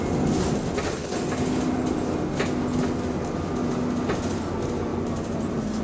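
Steady drone of a double-decker bus under way, heard from inside the cabin: the engine and the whirring radiator cooling fan run on with a held tone, and a few sharp rattles come from the body and fittings.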